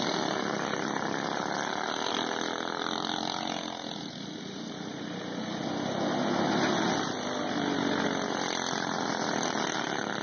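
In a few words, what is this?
go-kart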